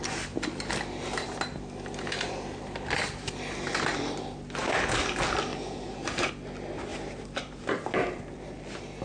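Knife and utensils at work on a smoked brisket on a cutting board: quiet scraping with scattered light knocks and clicks, the loudest about four and a half seconds in.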